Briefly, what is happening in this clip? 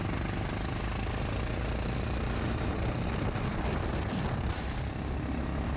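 Sprint go-kart engine running hard at racing speed, heard from a camera mounted on the kart, loud and steady with only small dips in level as the driver lifts for corners.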